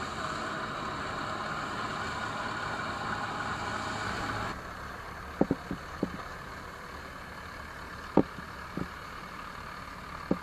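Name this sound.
tractor engine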